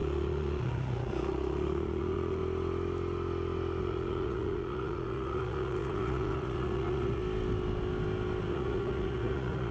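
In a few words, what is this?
dirt bike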